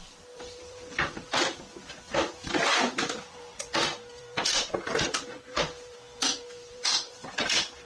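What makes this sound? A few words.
wood handling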